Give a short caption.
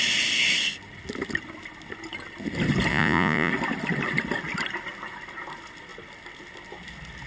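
Scuba diver breathing through a regulator underwater.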